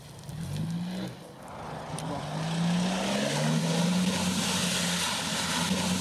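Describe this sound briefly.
Mitsubishi Pajero's engine revving in repeated rising surges as the 4x4 ploughs through a deep muddy puddle.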